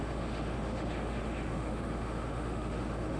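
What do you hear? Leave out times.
Vehicle engine idling steadily, with birds chirping over it.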